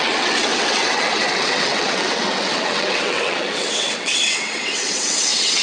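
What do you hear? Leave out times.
Freight cars of a Norfolk Southern mixed freight train rolling past close by: a loud, steady rumble of steel wheels on rail, with brief high-pitched wheel squeals.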